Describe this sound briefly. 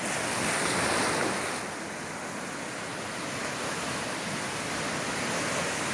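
Rough, stormy sea surf.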